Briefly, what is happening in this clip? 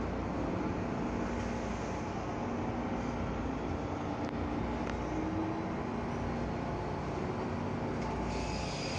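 MTR M-Train electric multiple unit heard from inside the carriage.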